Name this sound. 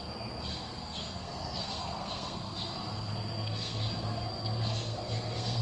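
birds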